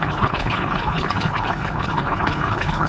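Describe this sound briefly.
Pot of pork stew at a rolling boil, a steady bubbling.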